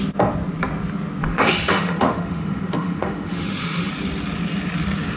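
Hands squeezing and pulling sticky shaving-cream slime in a glass bowl: a few short wet clicks and smacks, most of them in the first two seconds, then a soft rubbing hiss.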